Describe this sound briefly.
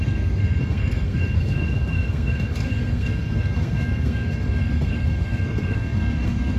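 Covered steel coil cars of a CN freight train rolling past: a steady low rumble of wheels on the rails, with a thin, steady high-pitched tone over it.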